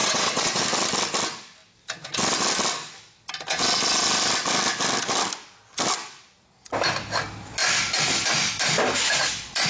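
Impact wrench hammering on rusty exhaust coupler bolts, in several bursts of rapid impacts with short pauses between them. The last few seconds are sparser, separate clicks.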